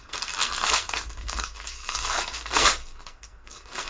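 Foil wrapper of a hockey card pack crinkling as hands tear it open and peel it back from the cards, in a run of crackly bursts, loudest about a second in and just before three seconds.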